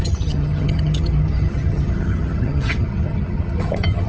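Several sharp metal clinks from steel hydraulic jack parts being handled, over a steady low rumble.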